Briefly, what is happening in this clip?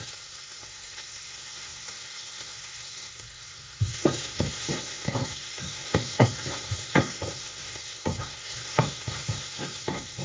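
Sliced onions and garlic sizzling in hot oil in a nonstick pan, stirred with a wooden spatula that clicks and scrapes against the pan.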